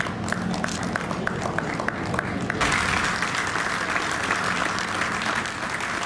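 Hand clapping: at first a few people clap in an even rhythm, about four claps a second, then from about three seconds in, dense applause from an audience.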